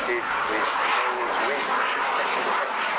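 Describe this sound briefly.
Dassault Rafale's twin Snecma M88-2 jet engines, loud and steady through a low display pass.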